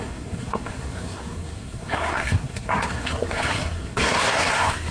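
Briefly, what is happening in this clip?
Water sloshing and splashing.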